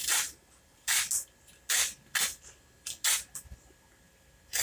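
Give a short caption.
Potato peeler scraping the rind off a Sicilian lemon: about ten short, quick strokes.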